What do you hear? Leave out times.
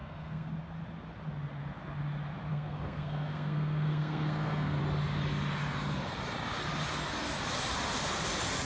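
Jet airliners on final approach, the loudest a Southwest Boeing 737-700 passing low overhead.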